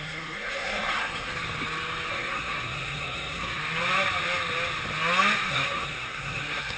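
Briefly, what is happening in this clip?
Ski-Doo snowmobile engine running steadily under way.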